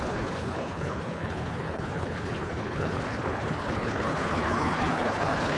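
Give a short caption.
Road traffic on the bridge roadway: cars pass one after another, their tyre noise swelling and fading.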